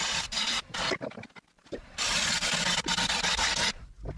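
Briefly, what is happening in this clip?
Bowl gouge cutting the outside of a spinning wooden bowl on a lathe: a steady hiss of shavings peeling off the wood, in several passes broken by short pauses.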